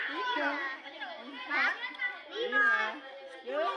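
Several children talking and calling out at once, overlapping high-pitched voices with no clear words.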